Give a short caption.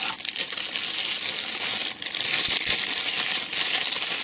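Thin plastic wrapper crinkling steadily as a folding knife is worked out of it, with a few sharper clicks along the way.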